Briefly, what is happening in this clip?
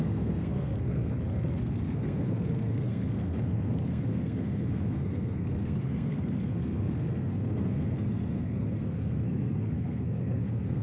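Jet airliner's engines at takeoff power, heard from inside the cabin: a loud, steady, deep noise through the takeoff roll, liftoff and initial climb.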